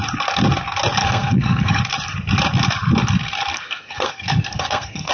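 Footsteps on asphalt at a walking pace, about two steps a second, with rustling and clicking from the microphone being handled.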